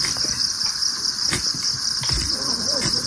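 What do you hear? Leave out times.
Insects calling in a steady, high-pitched chorus, with faint distant voices beneath it.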